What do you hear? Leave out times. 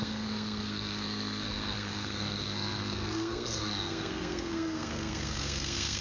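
Engine of a Porsche 911 race car, an air-cooled flat-six, running at low revs as the car rolls slowly along.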